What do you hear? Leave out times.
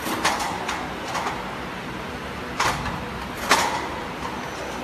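Sharp metallic clanks of stainless-steel conveyor rollers and frame parts being handled and fitted: a few separate knocks with a short ring.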